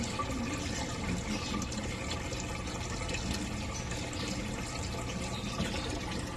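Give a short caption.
Steady running, trickling water, with a faint low hum under it and a few soft ticks or splashes.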